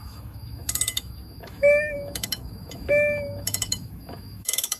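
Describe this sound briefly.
A seized-feeling Briggs & Stratton 26 hp Intek V-twin being turned over by hand with a large ratchet on the flywheel nut: sharp ratchet clicks and knocks, with six short squeaks in pairs as the engine turns. The squeaks come from an engine whose combustion chamber filled with rainwater through the exhaust and rusted.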